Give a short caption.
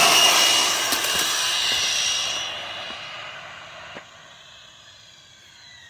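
ARRMA Typhon 6S RC buggy on a full-throttle speed run.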